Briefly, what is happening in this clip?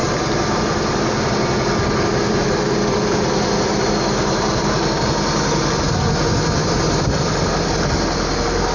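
1997 Jaguar XK8's 4.0-litre V8 idling steadily.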